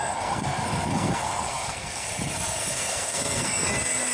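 A Parkzone F4U-1A Corsair RC plane's electric motor and propeller whining steadily as it flies overhead. The rush of air grows louder in the second half as the plane comes close. Wind gusts buffet the microphone.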